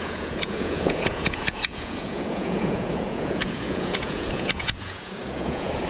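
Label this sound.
surf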